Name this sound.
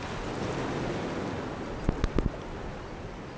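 ocean wind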